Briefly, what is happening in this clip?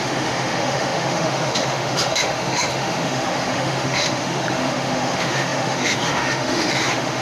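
Ground beef and tomato sauce being stirred in a pan: a utensil scrapes and knocks against the pan at irregular intervals over a steady low sizzle.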